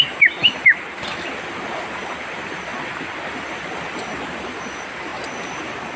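Four short, loud chirps from bulbuls (merbah) in a wire cage trap, each a quick falling note, all within the first second. A steady outdoor hiss continues beneath them.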